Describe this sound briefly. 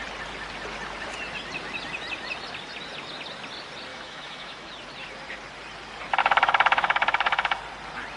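Birds chirping and whistling in short repeated notes and glides.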